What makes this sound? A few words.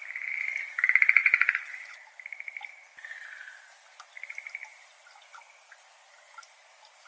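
frog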